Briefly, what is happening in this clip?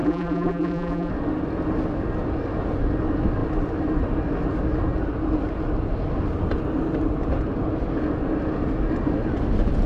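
Riding noise from a Cube Cross Pro Hybrid 400 e-bike rolling along an asphalt bike lane: a steady rush of wind and tyre noise with a constant low hum.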